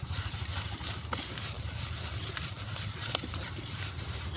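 A hand stirring and crumbling damp granular fishing bait in a plastic bowl: faint gritty rustling with a few small clicks, over a steady low rumble.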